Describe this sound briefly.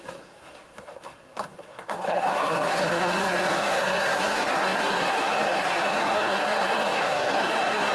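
Clicks and knocks as the drive belt and cover are fitted on a Hoover Junior 1346A upright vacuum cleaner.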